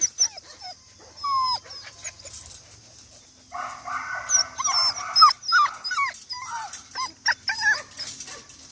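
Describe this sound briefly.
Belgian Malinois puppies whimpering and yipping in short cries as they scramble over each other in a wire crate, with many small clicks and rattles against the mesh.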